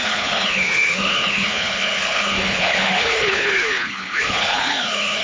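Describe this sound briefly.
An FPV quadcopter's iFlight 2207 2450kv brushless motors whining, recorded on board.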